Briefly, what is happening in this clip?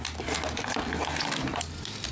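Plastic packaging crinkling and crackling in many irregular sharp snaps as a sealed plastic toy can is torn open by hand.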